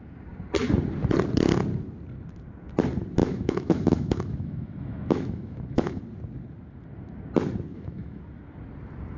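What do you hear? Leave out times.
A big-bore consumer firework cake firing its shots one after another.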